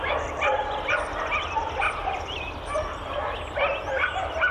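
Many dogs at a boarding kennel barking and yipping together: a continuous chorus of short, overlapping calls at many different pitches, with no pause.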